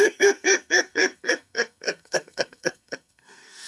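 A man laughing: a long run of short "ha" pulses, about four a second, that slow down and fade out about three seconds in.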